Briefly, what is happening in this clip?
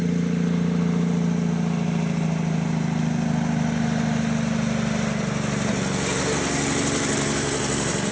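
Heavy diesel trucks with a steady engine drone, heard in three clips joined by abrupt cuts. The first is a cab-over truck coming round a bend.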